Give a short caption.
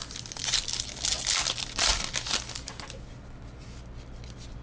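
Trading-card pack wrapper being torn open and crinkled as cards are handled.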